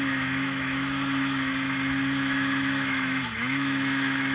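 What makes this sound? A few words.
snowmobile engine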